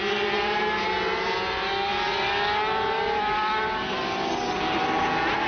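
Several 125cc water-cooled two-stroke twin-cylinder Grand Prix racing motorcycles at high revs, a pack of engines heard together, their pitch rising slowly as they accelerate.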